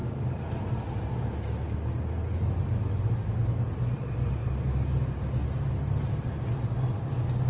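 A steady low rumbling hum of background noise, like machinery or distant traffic, holding level without a break.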